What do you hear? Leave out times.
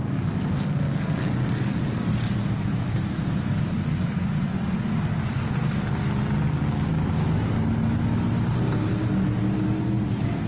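Several vintage stock car engines running hard as the cars race around the oval. Their sound stays loud and steady.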